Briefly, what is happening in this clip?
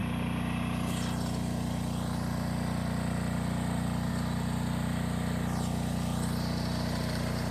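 Small engine of a two-wheel walking tractor running steadily under load as its rotary ridger cuts a furrow through the soil.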